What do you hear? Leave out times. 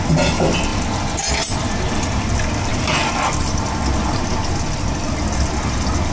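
Soaked rice being stirred in hot water in an aluminium handi with a steel spoon: faint water sloshing.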